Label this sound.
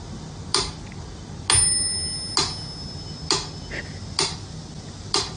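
ticking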